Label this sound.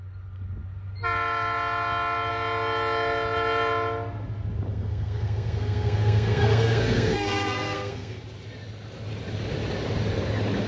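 train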